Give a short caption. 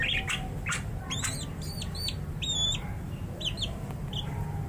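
Caged cucak ijo (green leafbirds) singing in fighting mode at each other: a busy run of sharp chirps, quick trills and harsh squawks, with a steady low hum underneath.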